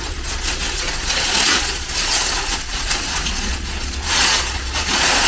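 Clear plastic bag crinkling and rustling as a nylon vest is pulled out of it, with a sharper crackle about a second in.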